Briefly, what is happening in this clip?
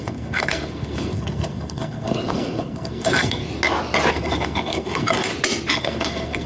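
Wrench working the nut off the exhaust up-pipe clamp on a 7.3 Powerstroke diesel: irregular metallic clicks and clinks in short clusters, tool against steel.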